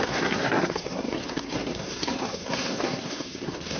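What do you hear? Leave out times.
Wind buffeting the microphone in irregular gusts, over water washing against a rocky shore.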